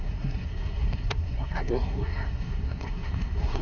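People's voices talking in short phrases about two seconds in and again near the end, over a steady low rumble, with one sharp click just over a second in.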